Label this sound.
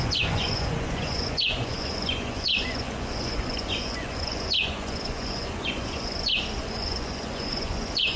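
insects and bird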